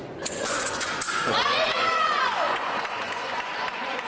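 Sabre blades clashing in a quick run of sharp metallic clicks, then a fencer's loud shout that rises and falls in pitch as a touch is scored.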